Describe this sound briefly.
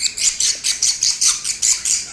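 Budgerigar chicks calling: a rapid, unbroken string of high, scratchy calls.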